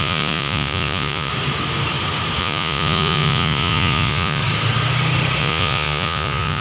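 Road traffic of cars and motorcycles running past in a steady stream, an even drone of engines and tyres.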